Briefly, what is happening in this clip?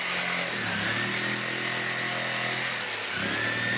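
Corded electric jigsaw running as it cuts through plywood.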